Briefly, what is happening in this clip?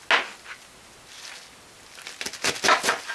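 Kitchen knife cutting a head of raw cabbage on a cutting board: crisp crunching cuts with the knife knocking the board. The cuts come in irregular bursts of several quick strokes, with short pauses between the bursts.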